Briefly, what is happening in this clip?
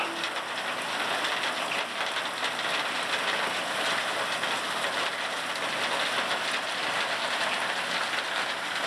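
SLK-GT200 gold wash plant running: a steady, rain-like hiss of water and material going through the machinery, with a fine, dense rattling.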